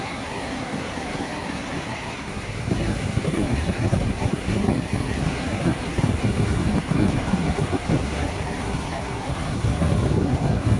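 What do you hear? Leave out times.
Muddy floodwater rushing down a rocky gully, a steady rushing noise.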